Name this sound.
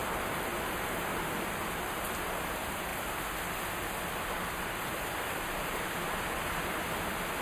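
rain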